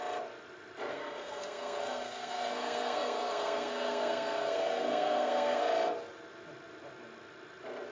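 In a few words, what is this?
wood lathe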